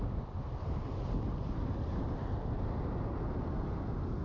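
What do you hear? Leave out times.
Wind buffeting the microphone over surf washing and breaking against the rock jetty, with a steady low rumble and a hiss from the wash.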